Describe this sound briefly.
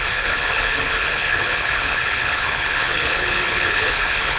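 Dental instruments running in a patient's mouth: a steady hiss of air and suction, with a faint high whine over it.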